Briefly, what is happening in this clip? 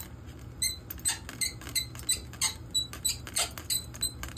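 Red handwheel shutoff valve on a hose bib water line turned open by hand to put the water back on: a run of quick clicks and clinks with a light ringing, over a steady low rumble.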